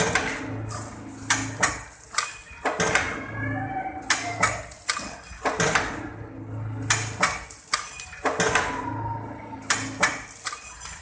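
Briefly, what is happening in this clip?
High-speed pouch packing machine cycling steadily.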